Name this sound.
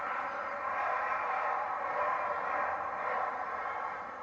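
sled dogs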